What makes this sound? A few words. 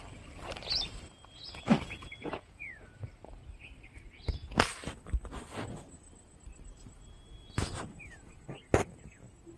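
water splash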